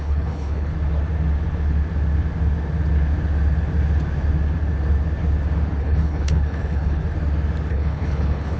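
Steady deep drone of a tugboat's diesel engine running, heard from on board.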